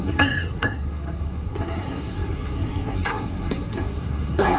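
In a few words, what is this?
metal strike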